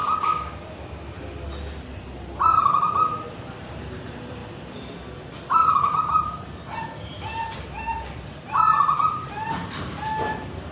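Zebra dove (perkutut) cooing over and over in a steady rhythm. Each loud, clear phrase comes about every three seconds, and some are followed by a run of shorter, lower notes.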